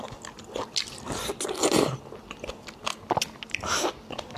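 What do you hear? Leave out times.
Close-miked wet chewing and lip-smacking of soft, fatty spicy beef bone marrow.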